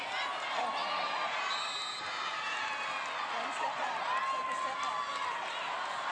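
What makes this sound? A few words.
volleyball game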